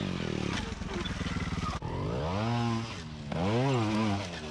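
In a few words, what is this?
motorcycle engine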